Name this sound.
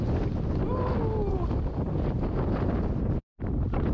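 wind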